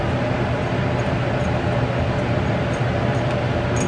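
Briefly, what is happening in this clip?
A steady low hum, with a few faint light ticks from a silicone spatula scraping barbecue sauce off a rack of ribs.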